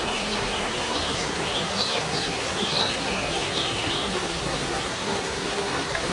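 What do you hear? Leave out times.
Waterfall of many thin streams spilling over a mossy rock face, a steady rushing, splashing hiss of falling water.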